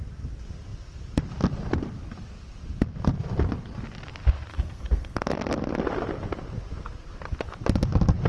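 Fireworks going off: scattered sharp bangs and pops, a stretch of crackling about halfway through, and a dense run of louder cracking bangs near the end.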